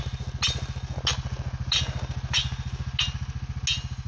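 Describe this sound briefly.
An ATV engine idling steadily, overlaid by sharp, irregular clicks.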